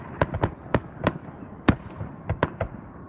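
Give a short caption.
Fireworks display.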